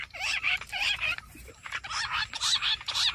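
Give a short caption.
Bush quail calling.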